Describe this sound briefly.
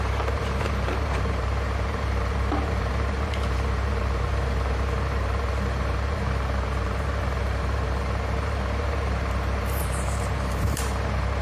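Plastic parts of a small mini air-cooler fan being handled, giving a few scattered clicks and knocks over a steady low hum.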